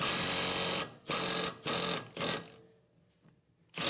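Cordless Milwaukee mid-torque impact wrench hammering in short bursts on a mower blade bolt, taking the blade off. It gives one burst of about a second, three shorter ones, a pause, and starts again near the end.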